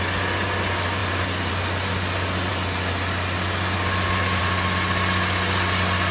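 Heavy truck's diesel engine running steadily: a low, even hum that grows slightly louder about halfway through.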